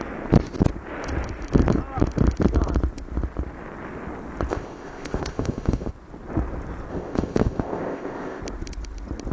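A bicycle ridden over a rough, potholed gravel track: tyres crunching and the frame and chain rattling, with sharp knocks as the wheels hit bumps, the two hardest about half a second in and a cluster more a second or two later.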